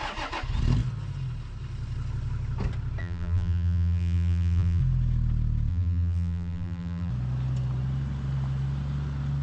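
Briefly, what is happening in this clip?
A few faint clicks and knocks.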